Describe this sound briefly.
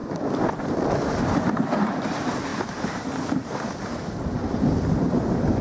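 Steady rushing, rumbling noise of a dog sled moving over a packed snow trail, with the runners scraping the snow and wind on the microphone.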